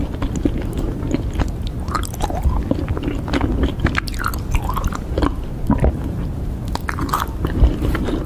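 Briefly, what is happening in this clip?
Close-miked mouth sounds of someone biting and chewing raw honeycomb, with many irregular clicks.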